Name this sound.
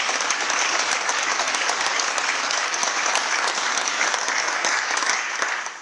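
applause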